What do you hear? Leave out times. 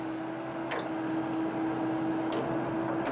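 Mini excavator running while it digs a trench, its engine and hydraulics giving a steady hum with a held tone.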